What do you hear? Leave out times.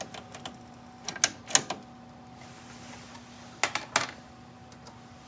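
Mechanical piano-key transport buttons of a Marantz 5220 cassette deck clunking and clicking as they are pressed and released, about a dozen sharp clicks at uneven intervals.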